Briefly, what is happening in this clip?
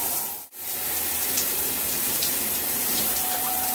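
Kohler Adjuste 3-in-1 showerhead spraying at full flow with its water restrictor removed, a steady hiss of water hitting the tiled shower.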